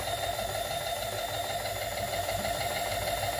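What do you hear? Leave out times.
Bridgeport-type power feed unit driving a milling machine's knee along the Z axis: a steady, loud motor-and-gear whine with a few light clicks.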